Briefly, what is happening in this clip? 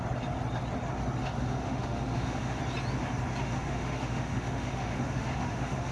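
Engine of a tubewell boring rig running steadily while it drills and pumps water.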